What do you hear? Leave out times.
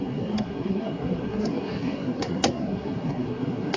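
Small, irregular metallic clicks of a lock pick working the pins of a Yardeni six-pin euro cylinder lock held under tension, two of them sharper than the rest, over a steady low hum.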